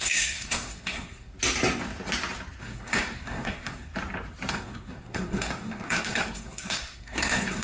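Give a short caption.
Close-up handling of gift wrapping paper: crinkling and rustling in short, irregular bursts.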